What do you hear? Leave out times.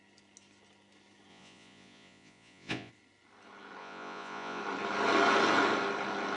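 Siemens 52W tube radio from 1930: a low steady mains hum.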